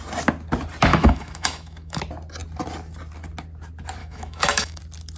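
Cardboard box being opened by hand, with scattered sharp clicks and knocks as the flaps and box are handled. Near the end comes the crinkle of a plastic wrapper.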